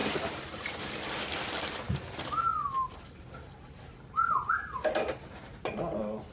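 Cardboard and plastic packaging rustling and crinkling as a box is opened by hand. After that come two short whistle-like notes: one falls in pitch, and a second wavers up and down.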